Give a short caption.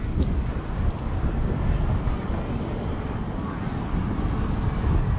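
Steady city street traffic: cars driving past on a multi-lane road.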